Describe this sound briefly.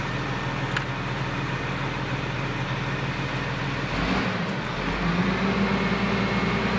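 Truck-mounted crane's diesel engine running.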